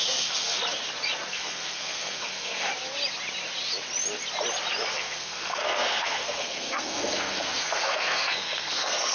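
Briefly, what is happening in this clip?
Wild animals calling.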